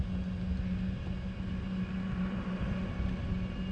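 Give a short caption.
Golf cart driving along a paved road: a steady, even hum from the cart, with low uneven wind rumble on the microphone.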